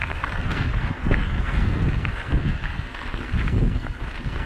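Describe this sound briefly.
Mountain bike tyres rolling over a gravel-and-dirt singletrack, a steady gritty hiss with scattered rattles and clicks from the bike.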